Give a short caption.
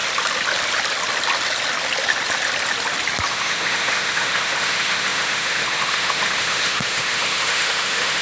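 Shallow forest stream running over stones and pebbles, a steady trickle of water.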